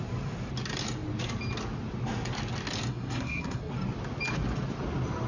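Coins dropped one after another into a vending machine's coin slot: a string of clicks and clinks over about four seconds, with a few short high pings. A low steady hum runs underneath.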